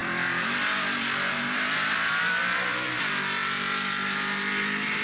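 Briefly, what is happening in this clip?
Car engine accelerating hard down a drag strip, revs climbing.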